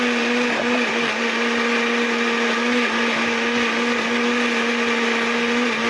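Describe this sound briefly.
Electric mixer-grinder's motor running at a steady high speed with a constant hum, grinding soaked red chillies and a little water into paste in a steel jar.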